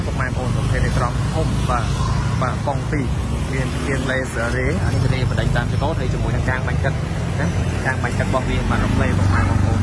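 A person talking over a steady low rumble of street traffic.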